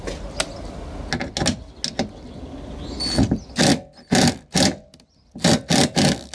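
Cordless impact driver with a 10 mm socket hammering in a string of short trigger bursts, about nine, from about halfway through, undoing a bolt that holds a car's rear spoiler to the boot lid. A few sharp clicks come before the bursts.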